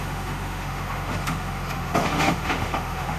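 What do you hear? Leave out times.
JCB 3DX backhoe loader's Kirloskar diesel engine running steadily while the backhoe digs.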